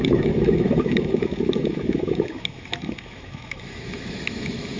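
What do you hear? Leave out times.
Scuba diver's regulator breathing heard underwater through a waterproof camera housing.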